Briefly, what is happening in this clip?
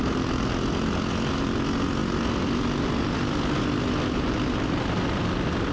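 Racing kart's Briggs & Stratton single-cylinder four-stroke engine running continuously under race load, with steady wind and tyre rush.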